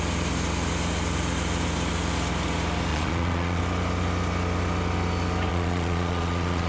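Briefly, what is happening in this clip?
Blockbuster Jr. firewood processor running steadily under load while it splits softwood, the engine droning throughout.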